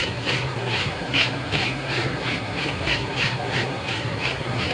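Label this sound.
safety razor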